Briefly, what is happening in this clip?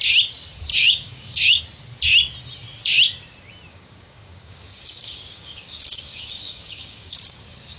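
Birds chirping and calling in a series of separate passages: first a run of quick falling chirps.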